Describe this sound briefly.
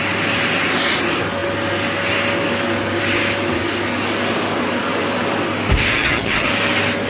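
Hoover Breeze Pets bagless cylinder vacuum cleaner running steadily on suction, a dense rushing noise with a faint steady tone in it, as the nozzle works the carpet.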